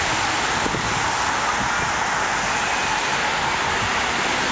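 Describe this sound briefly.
Race convoy of team support cars and motorcycles driving past: steady engine and tyre noise.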